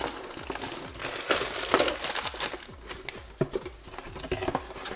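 Cardboard box and printed paper inserts rustling, scraping and knocking as a toy robot kit is unpacked by hand. The handling is busier in the first three seconds and then quieter.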